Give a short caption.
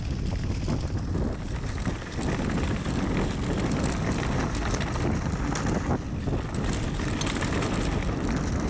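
Wind buffeting a chest-mounted action camera's microphone while a Kona Process 153 full-suspension mountain bike rolls downhill over a rough, stony dirt trail. A steady low rumble and rattle of tyres and frame runs throughout, with occasional sharp knocks from hitting stones.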